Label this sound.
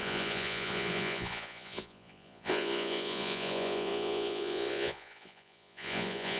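electric fillet knife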